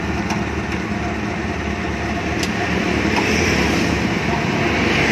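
An old off-road jeep's petrol engine idling steadily with an even low rumble, and a few light clicks as the bonnet catch is worked, the sharpest about halfway through.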